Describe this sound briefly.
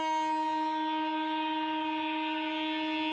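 Indian Railways WAP-4 electric locomotive sounding its horn as it approaches.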